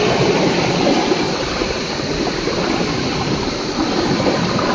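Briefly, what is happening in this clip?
Small waves lapping and washing on a pebble beach, rising and falling in gentle swells.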